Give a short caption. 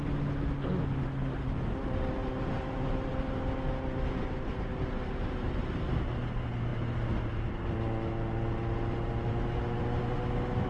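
Large-displacement motorcycle engine pulling under acceleration.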